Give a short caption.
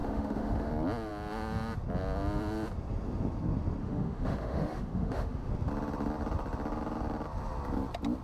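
Enduro dirt bike engine running close up while under way, its revs rising and falling several times.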